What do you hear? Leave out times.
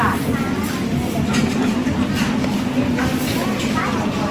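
Busy street market ambience: scattered voices of people talking nearby over a steady low hum, with occasional short clatters and knocks.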